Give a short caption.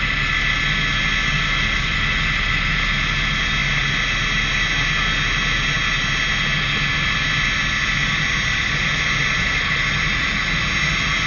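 Helicopter in flight heard from inside its cabin: a steady high whine over a constant low drone, unchanging throughout.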